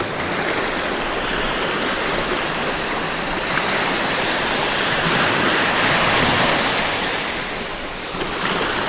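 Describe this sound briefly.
Gentle sea waves breaking over low rocks and washing up a sandy beach, in three slow surges that swell and ebb.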